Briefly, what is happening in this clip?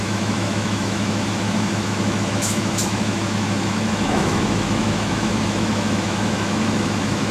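Airship's Rotax 912 flat-four engines and propellers running steadily in cruise flight: a constant drone with a low hum and rushing air noise.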